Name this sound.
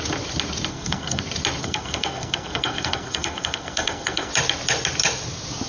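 clicking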